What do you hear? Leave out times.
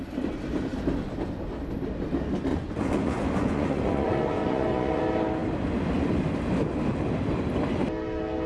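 Freight train rolling past on the rails with steady rumble and clickety-clack of wheels.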